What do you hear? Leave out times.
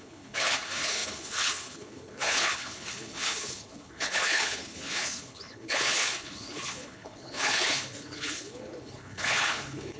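Domestic pigeons cooing in a loft.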